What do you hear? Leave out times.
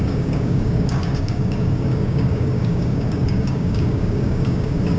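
Steady loud rush of a commercial kitchen exhaust hood and food sizzling on a large round flat-top Mongolian grill. Scattered clacks and scrapes of the griller's long metal tools against the griddle run through it.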